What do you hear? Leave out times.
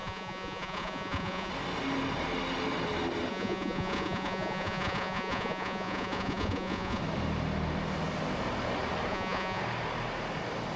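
Diesel train running through the station.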